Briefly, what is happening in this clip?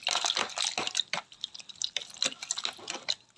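Metal spoon stirring raw fish chunks in vinegar in a plastic tub to dissolve the salt and seasoning. It makes a quick run of wet squishes and spoon clicks against the container.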